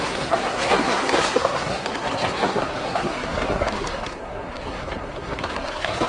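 Shallow river water splashing and sloshing, stirred by wading and a swimming dog, with many small splashes. It grows quieter about four seconds in.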